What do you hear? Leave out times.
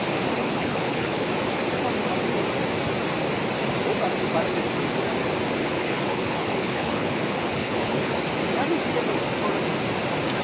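Fast-flowing river rushing over rocks: a steady wash of water noise.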